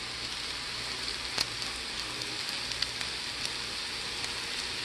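Butter sizzling steadily in a frying pan around a thick oatmeal pancake, with a few sharp pops spitting from the hot fat.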